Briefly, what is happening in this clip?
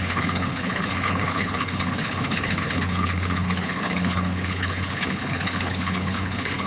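Kubota DC70 combine harvester's diesel engine running steadily under load while cutting rice, a constant low hum with the machine's mechanical noise over it, swelling and easing a little now and then.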